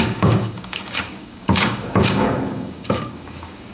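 Chinese cleaver slicing small red bird's eye chilies on a wooden chopping board: about six sharp knocks of the blade meeting the board, unevenly spaced and thinning out, the last about three seconds in.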